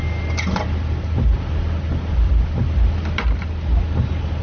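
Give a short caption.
Car engine running, heard from inside the cabin as a steady low hum.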